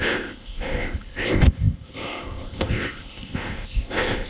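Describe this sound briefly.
A rock climber's hard breathing while climbing.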